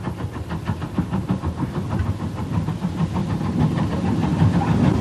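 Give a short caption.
Steam train running, with a quick, even rhythmic beat, growing steadily louder.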